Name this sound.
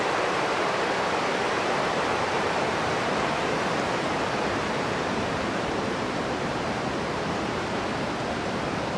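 creek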